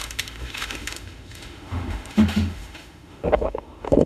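Kitchen handling noises: a brief rustle, a dull thump in the middle, then a few sharp knocks and clatters about three and a half seconds in, the loudest near the end.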